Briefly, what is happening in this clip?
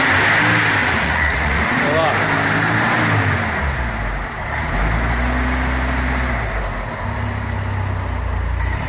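Chevrolet 1.6-litre four-cylinder flex-fuel engine with a carburettor running with its bonnet open.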